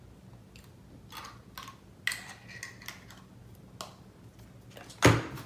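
Small scattered clicks and taps of a plastic spoon and a baby-food jar being handled, with one much louder sudden sound about five seconds in.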